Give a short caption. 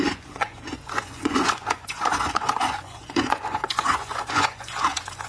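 Biting and chewing hard clear ice chunks.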